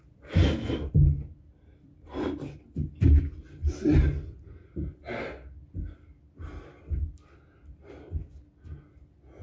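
A man breathing hard in gasps and sharp exhales, worn out from rapid burpees, with a few heavy thuds as he lands on a rubber floor mat.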